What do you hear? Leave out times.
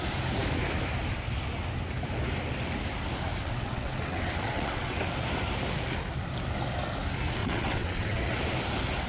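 Waves breaking and washing up on a sandy beach in repeated swells, with wind rumbling on the microphone.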